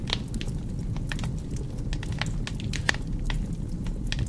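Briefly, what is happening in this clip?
Wood fire burning in a fireplace: logs crackling with frequent irregular sharp pops over a steady low rush of the flames.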